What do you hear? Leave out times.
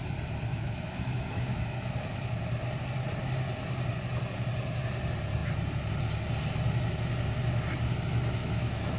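Tractor engine and the fan of a Munckhof three-row vineyard atomizer running steadily while spraying: a low engine hum under a strong rush of air.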